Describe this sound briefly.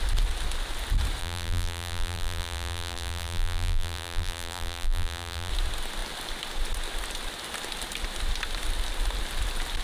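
Steady rain falling on a forest: an even hiss with scattered close drips and drop hits.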